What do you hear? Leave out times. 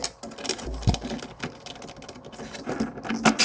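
Irregular clicks, knocks and clatter of a cordless drill, driver bits and metal cabinet hardware being handled.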